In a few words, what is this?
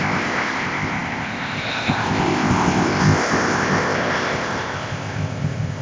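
ocean waves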